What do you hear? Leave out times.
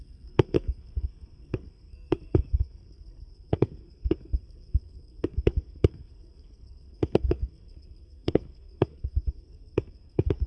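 Aerial firework shells bursting, heard from about 750–800 m away.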